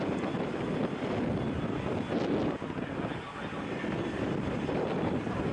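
Boeing 767-300 jet engines in reverse thrust during the landing rollout, a steady deep rumble.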